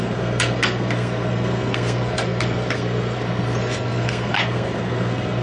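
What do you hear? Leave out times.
A metal spatula scrapes and taps on a steel rolled-ice-cream cold plate, with sharp clicks as the rolls are lifted and set into a paper cup.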